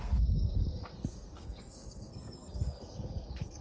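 Small birds chirping and twittering in short high calls, over a low wind rumble on the microphone that is strongest in the first second.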